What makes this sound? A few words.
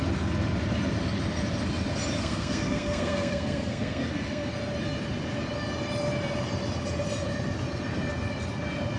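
freight train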